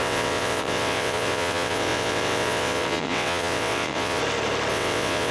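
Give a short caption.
Wood-Mizer LT50 Wide portable sawmill running hard at full speed, steady.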